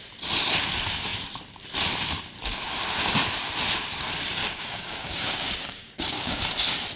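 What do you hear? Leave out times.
A hand rummaging through foam packing peanuts in a cardboard box, the foam pieces rustling and rubbing against each other in irregular bursts.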